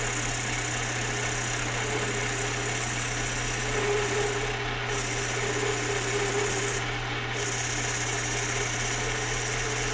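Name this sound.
metal lathe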